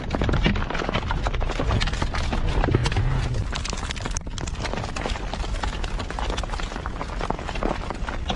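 Volcanic lapilli and stones raining down in a dense, irregular clatter of impacts on the ground and a vehicle's metal frame, over a steady low rushing noise.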